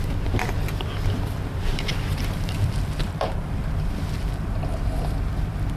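Light clicks and knocks of a ruler and marker being handled against a whiteboard, over a steady low room hum. The sharpest click comes about three and a half seconds in.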